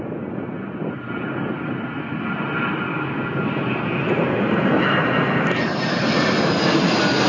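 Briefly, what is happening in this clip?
Four-engine BAe 146 / Avro RJ jet airliner climbing out low overhead.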